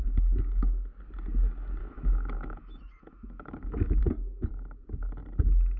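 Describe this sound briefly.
Wind buffeting the microphone of a camera riding along on a bicycle, a loud steady low rumble with road noise.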